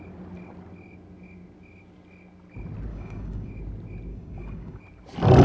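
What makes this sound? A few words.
cricket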